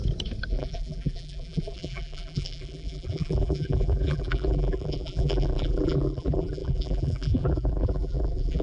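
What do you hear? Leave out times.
Underwater camera sound: water rushing and bubbling against the housing as a free diver swims, with many small clicks and knocks.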